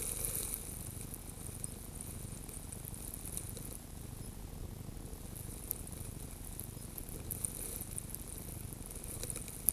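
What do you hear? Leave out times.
Steady hiss with many small, scattered ticks: fine snow grains pattering against a camera lying in the snow.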